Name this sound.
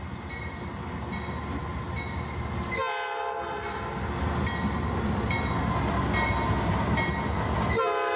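train horn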